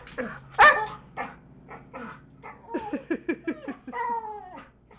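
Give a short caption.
A dog whining and yipping in short pitched calls.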